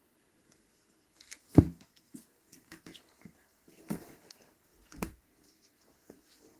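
Oriental mother cat and kittens tussling on a padded cat bed: soft rustling and scuffling, with a sharp thump about one and a half seconds in and two more bumps in the middle.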